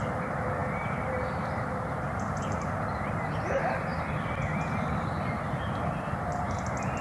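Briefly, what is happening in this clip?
Outdoor ambience.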